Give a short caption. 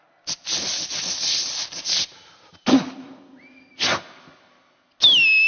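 Mock firework: a fizzing hiss like a burning fuse, two short puffs.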